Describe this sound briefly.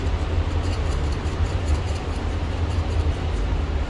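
Light, fine scratching of a hand tool stirring ground coffee in an espresso portafilter basket, in the manner of a needle distribution (WDT) tool, over a steady low hum.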